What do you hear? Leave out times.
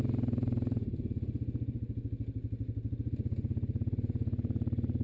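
Honda Rancher 420AT's single-cylinder four-stroke engine running under throttle as the ATV is ridden.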